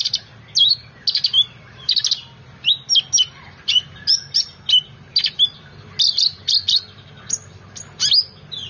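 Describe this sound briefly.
Male kolibri ninja (purple-throated sunbird) singing excitedly and without pause: fast runs of high, thin chirps, sweeping notes and rattling trills in varied phrases that carry mimicked calls of other birds. A faint low hum sits underneath.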